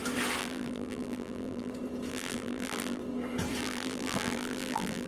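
Soft, scattered rustles of fresh spinach leaves being dropped onto a pan of thick white sauce, over a faint low steady hum.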